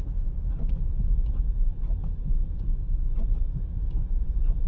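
Road and engine noise inside a car's cabin while driving on a snow-packed road: a steady low rumble with faint ticks scattered through it.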